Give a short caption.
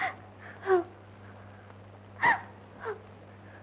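A woman sobbing: about six short, gasping cries, each falling in pitch, over a steady low hum.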